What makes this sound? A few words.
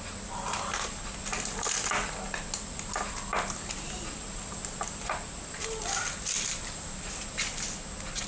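candy wrapper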